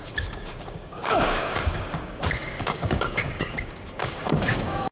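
A badminton rally: about six sharp racket strikes on a shuttlecock, spaced roughly half a second to a second apart, the loudest about a second in.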